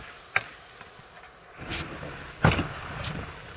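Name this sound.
chopping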